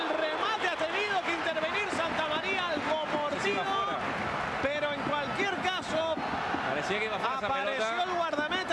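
Men's voices talking over the noise of a football stadium crowd.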